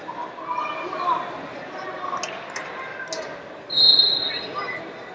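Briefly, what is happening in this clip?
Echoing ambience of a large sports hall: indistinct voices and chatter from around the arena, with about five short, high-pitched chirps scattered through it and occasional light knocks.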